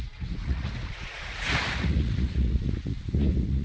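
Wind buffeting the microphone in an uneven low rumble, with the soft hiss of a small wave washing up a sandy shoreline a little before halfway.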